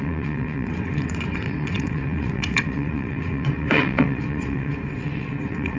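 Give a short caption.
Ingredients being handled over a plastic food container: a few faint clicks.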